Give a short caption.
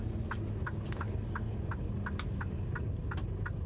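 Mercedes-Benz Actros truck engine running inside the cab while driving, its pitch rising and falling.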